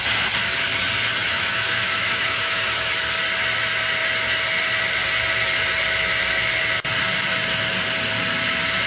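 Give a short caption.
A small power tool running steadily with a high whine and a dense hiss, of the kind used to buff or grind rubber during a tire patch.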